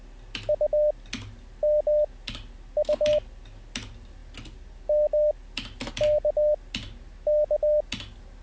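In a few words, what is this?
Morse code tone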